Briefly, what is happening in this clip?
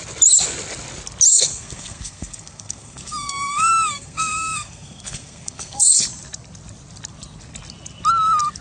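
Young long-tailed macaques calling.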